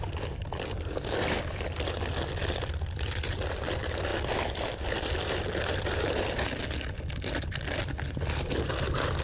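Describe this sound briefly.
A zippered fabric backpack being opened and rummaged through by hand, with scraping and zipper sounds.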